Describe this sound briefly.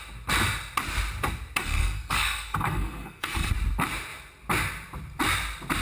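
Mallets striking pneumatic flooring nailers, driving fasteners through unfinished hardwood floorboards.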